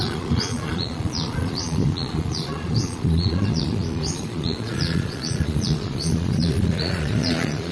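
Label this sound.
bird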